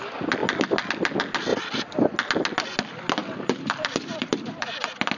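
Scattered blank rifle fire from a line of bolt-action rifles: many sharp shots at irregular intervals, several a second at times, with voices in the background.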